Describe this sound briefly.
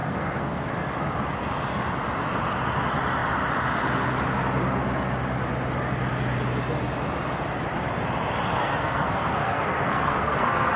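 Airbus A350-900's Rolls-Royce Trent XWB turbofan engines heard from the ground as the airliner comes in on final approach to land: a steady jet rumble and hiss that grows slightly louder as the aircraft nears.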